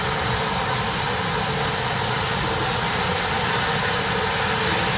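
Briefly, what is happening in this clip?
Steam locomotive drawing slowly up to the platform, giving off a steady hiss of steam that grows gradually louder as it comes closer.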